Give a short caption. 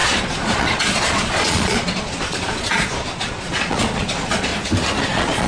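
Sleeping puppy making faint, scattered little whimpers and snuffles as it dreams.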